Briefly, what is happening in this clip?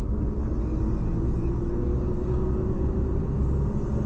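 Steady engine and road rumble heard from inside a moving vehicle.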